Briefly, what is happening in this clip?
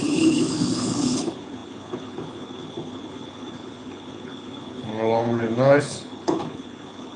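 Knife blade ground on the slow-turning water-cooled stone of a Tormek T-4 sharpener, held in a knife jig.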